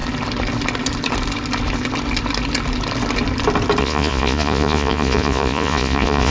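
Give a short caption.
Wontons deep-frying in oil at 350°F in an electric deep fryer: a steady bubbling crackle of many fine pops, with a steady low hum underneath.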